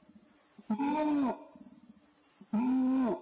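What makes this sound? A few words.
orangutan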